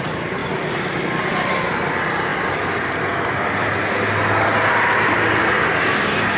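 Street traffic with a motor scooter riding past close by, its engine growing louder to a peak about five seconds in.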